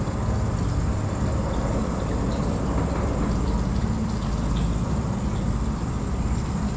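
A small boat's motor running steadily at slow trolling speed: a constant low drone with no change in pitch.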